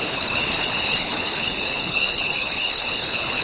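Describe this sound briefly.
Night chorus of crickets.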